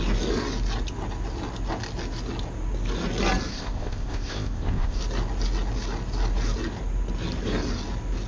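Wooden spoon stirring and scraping a thickening stock-and-flour sauce around a cast iron skillet, irregular scratchy strokes over a steady low hum.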